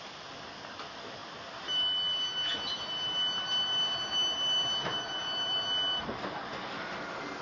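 Train passenger-door warning tone: a steady high beep held for about four seconds as the train stands at the platform and the doors are released, over the hum of the carriage and a few light knocks.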